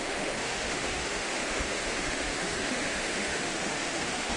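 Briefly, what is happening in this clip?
Shallow rocky stream running over stones and small cascades: a steady, even rush and babble of water.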